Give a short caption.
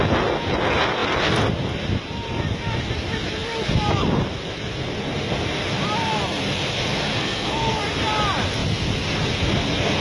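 Tornado wind rushing loudly and steadily, buffeting the microphone, with faint short squeals scattered through it.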